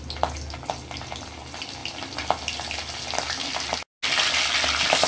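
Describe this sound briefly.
Fennel seeds crackling and sizzling in hot gingelly oil in an aluminium kadai, with sharp pops.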